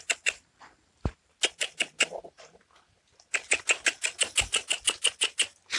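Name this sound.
animal call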